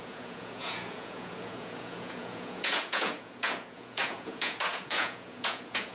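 Air hockey puck clacking off plastic mallets and the table's rails in a fast rally, about ten sharp knocks starting about two and a half seconds in. Under them runs the steady hum of the table's air blower, heard alone before the rally.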